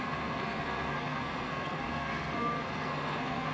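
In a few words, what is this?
tractor engine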